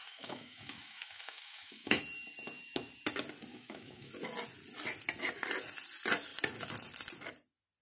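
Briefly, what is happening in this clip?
An egg frying in butter in a small non-stick pan, sizzling steadily, with a slotted spatula scraping and tapping against the pan now and then.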